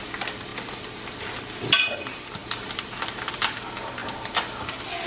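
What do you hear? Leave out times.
Scattered light clicks and taps of hands handling a knife and packaging at a stainless steel kitchen sink, over a steady faint hiss and low hum.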